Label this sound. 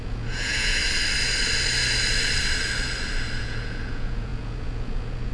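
breathing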